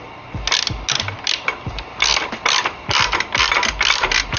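Ratchet wrench being swung back and forth to tighten an engine guard mounting bolt, its pawl rasping in about ten short strokes, roughly two a second, starting about a second in. This is the bolt being run up snug before it is torqued.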